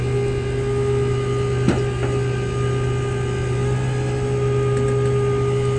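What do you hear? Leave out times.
Flatbed tow truck's engine and hydraulic winch running steadily with a constant hum while a car is pulled up the bed.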